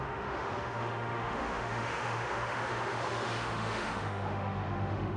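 Motorcycle riding past at speed: its engine and rushing noise build to a peak about four seconds in, where the engine note drops in pitch as it goes by, then the rush thins out.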